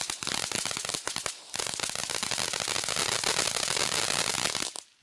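Ground fountain firework burning with a dense crackle of tiny pops over a spraying hiss. About a second in it thins to scattered pops and briefly drops away, then surges back dense and loud before cutting off suddenly near the end as the fountain burns out.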